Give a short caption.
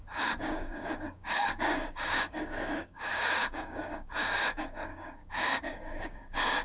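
A woman hyperventilating in fear.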